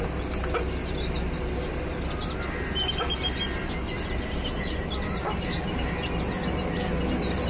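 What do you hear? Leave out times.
A mother hen clucking and her newborn chicks peeping in short calls while they feed.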